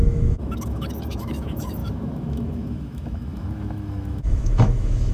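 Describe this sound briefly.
Low road and engine rumble of a Honda N-VAN kei van driving slowly, heard from inside the cabin.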